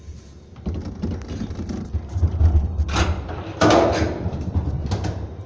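Ropeway cabin running into the station: a low rumble that starts about half a second in, with clattering and three loud metal knocks, the loudest a little past the middle.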